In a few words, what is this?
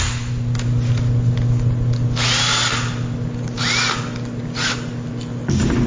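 drill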